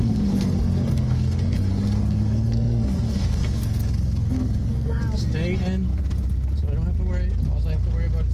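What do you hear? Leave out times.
A 4x4 engine is heard from inside the cab as the vehicle creeps through iced-over floodwater.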